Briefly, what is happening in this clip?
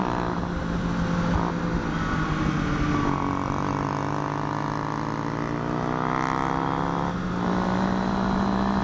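Sport bike engine under way, heard from the rider's seat: its pitch rises and falls with the throttle and drops sharply at gear changes several times, over a steady rush of wind and road noise.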